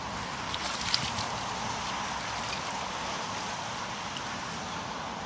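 Steady outdoor noise of wind and moving water, with one small click about a second in.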